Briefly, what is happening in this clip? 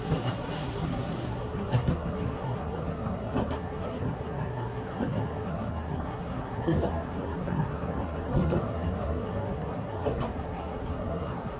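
KiHa 187 series diesel railcar heard from inside the passenger cabin.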